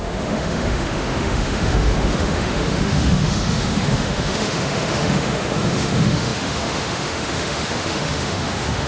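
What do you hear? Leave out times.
Thunderstorm: steady heavy rain with rolling thunder.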